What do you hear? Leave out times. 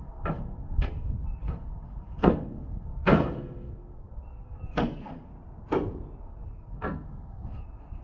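Steel pry bar levering against a rusted steel truck frame rail, giving about ten sharp metal knocks and clanks at uneven intervals.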